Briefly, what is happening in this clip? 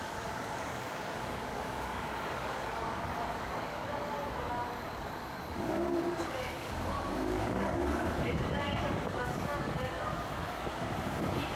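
City street ambience: a steady hum of traffic.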